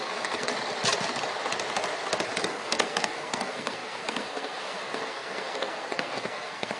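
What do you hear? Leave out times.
Gauge 1 live steam model of an NSWGR C32 class locomotive running with its carriages, getting louder as it comes closer and easing off as it passes.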